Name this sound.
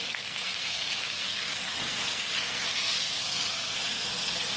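frying pan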